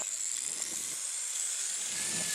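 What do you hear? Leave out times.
Hand-held power drill boring holes through a plywood sheet, one after another. The motor runs at full speed through the wood.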